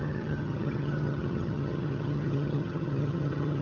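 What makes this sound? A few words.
aquarium filter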